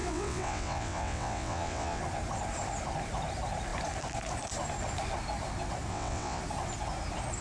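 A dog whining in a rapid, continuous run of short cries, about five a second. It is whining because it is being kept out of the water.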